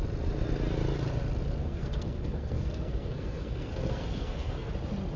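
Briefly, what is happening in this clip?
Yamaha motor scooter riding along a road: the small engine runs steadily under a constant low rumble of road and air noise.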